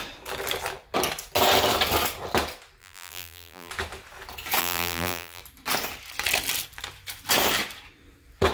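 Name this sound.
jewelry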